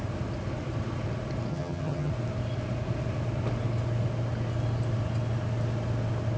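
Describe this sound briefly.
An engine idling steadily.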